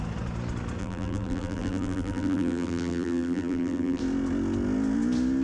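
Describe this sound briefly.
Enduro dirt bike engine being ridden.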